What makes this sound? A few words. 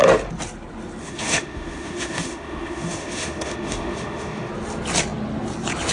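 bowl lid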